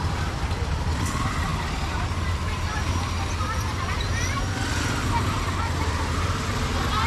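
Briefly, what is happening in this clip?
Busy city street ambience: a steady low rumble of road traffic with scattered snatches of passers-by talking.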